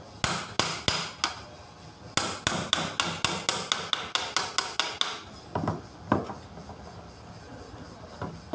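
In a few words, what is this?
hammer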